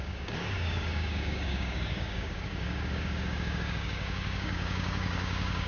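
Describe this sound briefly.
Triumph Tiger 850 Sport's three-cylinder engine as the motorcycle comes up the lane.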